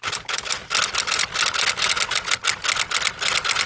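A rapid, uneven run of sharp clicks, several a second, like fast typing.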